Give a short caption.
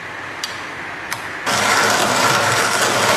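Old wooden-box hand-crank coffee mill grinding coffee beans.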